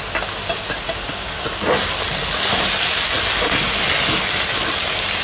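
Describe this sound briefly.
Shredded chicken sizzling in hot olive oil with fried onions in a nonstick pan.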